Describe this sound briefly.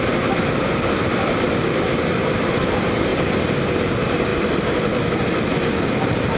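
Motorcycle ridden at a steady cruising speed: constant wind rush on the bike-mounted microphone over the engine's even drone.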